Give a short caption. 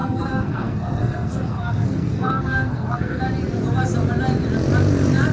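Motocross dirt bike engines running and revving around the track, their pitch rising and falling, mixed with crowd voices and chatter throughout.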